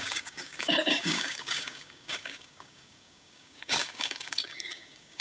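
A fast-food sandwich wrapper, foil-lined paper, crinkling in short bursts as it is pulled open, with two sharp, louder sounds about half a second in.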